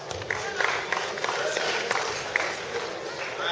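Spectators' voices in a gym during a wrestling bout, scattered talk and calls over a steady hum of the room, with a few short sharp sounds.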